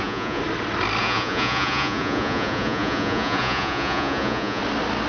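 Tractor engine running steadily with a fast mechanical clatter.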